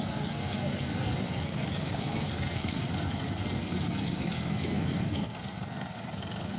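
Heavy diesel engine of a mobile crane running steadily, a low continuous rumble that becomes a little quieter about five and a half seconds in.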